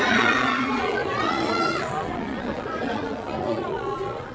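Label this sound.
crowd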